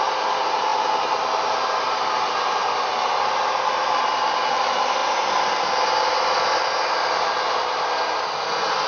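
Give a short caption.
Soundtraxx Econami sound decoders in HO-scale Athearn SD40-2 models playing a steady diesel locomotive engine sound through small sugar cube speakers.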